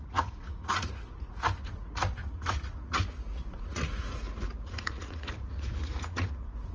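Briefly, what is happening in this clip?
Crunchy floam (slime packed with foam beads) pressed and kneaded by hand, giving a fast run of sharp crackles and pops.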